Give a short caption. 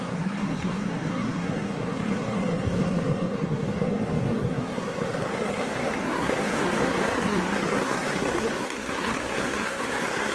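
A pack of quarter midget race cars' small single-cylinder engines running together as they circle the track, a steady loud buzz with no break.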